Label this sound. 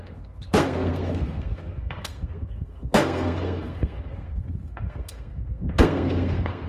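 gunshot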